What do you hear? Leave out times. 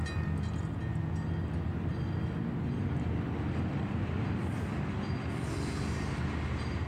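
Alco C-424 diesel locomotive's engine running as it hauls a passenger train slowly toward and past, a steady low drone throughout.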